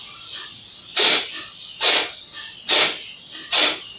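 Kapalbhati breathing: four sharp, forceful exhalations through the nose, about one a second, starting about a second in, each a short puff of air as the stomach is snapped inward.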